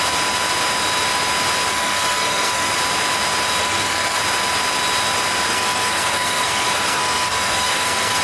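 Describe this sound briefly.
Steady engine, propeller and slipstream noise heard inside the cabin of a single-engine light aircraft in flight, with a few thin steady high tones on top.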